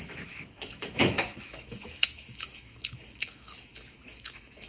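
Eating sounds at a meal: chewing, with scattered small sharp clicks and taps and a louder short noise about a second in.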